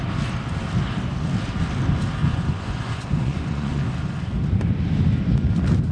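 Wind buffeting the microphone, a heavy uneven low rumble, over a faint steady machine hum.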